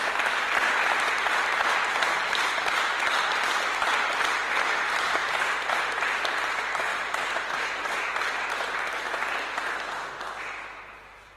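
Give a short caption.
Audience applauding.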